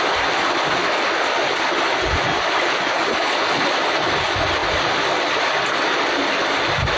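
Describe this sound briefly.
Steady rush of flowing water in a stream channel, with a few soft low thumps.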